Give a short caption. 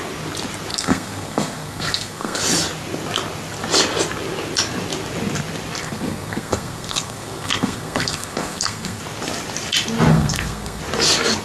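A person chewing mouthfuls of rice with the mouth close to the microphone: soft, irregular wet smacks and clicks, with one louder cluster of smacks late on.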